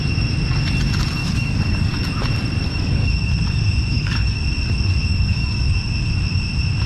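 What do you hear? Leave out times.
Insects droning steadily in one unbroken high tone, over a low rumbling background, with a few faint scattered ticks and rustles.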